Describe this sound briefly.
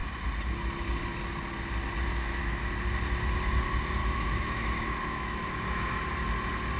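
Racing kart engine heard from on board at speed.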